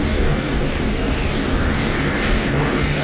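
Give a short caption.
C-130J-30 Super Hercules four-engine turboprops taxiing past in turn, the Rolls-Royce AE 2100 engines and six-bladed propellers running at taxi power with a steady drone and hiss.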